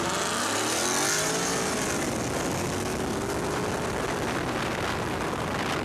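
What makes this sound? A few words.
car engine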